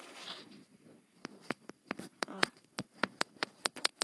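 A run of sharp taps on an iPad's glass screen, starting about one and a half seconds in and coming faster, about four a second near the end.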